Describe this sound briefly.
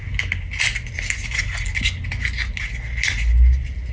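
Light clicks and rustles of a small cardboard lipstick box being opened and handled.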